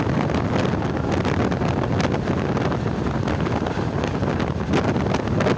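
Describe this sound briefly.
Passenger train running at speed, heard from outside the coach: wind buffeting the microphone over the steady rumble of the wheels on the track, with frequent short clicks.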